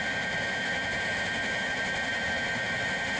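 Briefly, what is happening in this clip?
Shockwave jet truck's jet engines running with a steady high whine.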